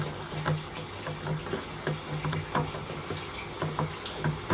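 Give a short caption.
A plastic tank connector being fitted through the wall of a plastic drum by hand, its lock nut handled and threaded on: scattered clicks, knocks and scrapes of plastic on plastic, over a steady rush like running water.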